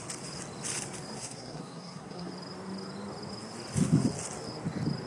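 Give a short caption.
Crickets chirping steadily in the background, an even high pulsing chorus.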